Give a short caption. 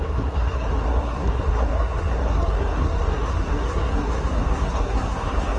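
GE ET44AH locomotive's V12 diesel engine running, heard from the unit's outside walkway: a loud, steady, heavy rumble.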